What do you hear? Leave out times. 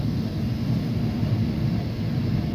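Steady airliner cabin noise on the approach to landing: a low, even rumble of the engines and rushing air heard from inside the cabin.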